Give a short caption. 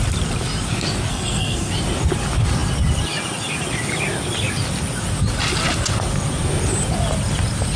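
Small splashes, drips and trickles of shallow pond water as a hand dips into and flicks at the surface.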